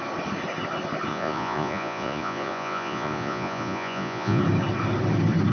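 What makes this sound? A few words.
background noise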